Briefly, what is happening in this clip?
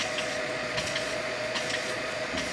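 3D printer filament extruders, a Bondtech BMG and an E3D Titan, driven by stepper motors that rapidly retract and re-feed filament over and over: a steady high stepper whine with many sharp clicks.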